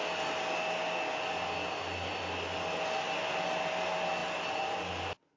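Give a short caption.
Hoover bagless upright vacuum cleaner running steadily on a linoleum floor, a loud motor whine with a high steady tone, picking up dust and grit at the edge of a rug.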